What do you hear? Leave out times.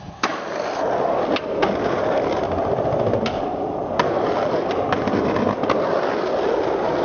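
Skateboard wheels rolling over rough asphalt in a steady grinding rumble, with sharp clacks from the board now and then.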